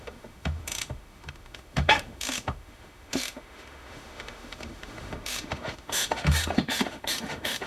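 Hand ratchet wrench clicking as it loosens a nut, in irregular short runs of clicks that come faster and closer together in the last few seconds.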